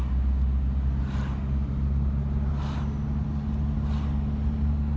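Steady low engine and road drone of a car driving, heard from inside the cabin.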